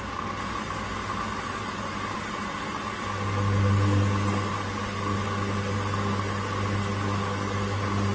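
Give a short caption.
Hoover-built Teco 9 kg front-loading washing machine tumbling its load.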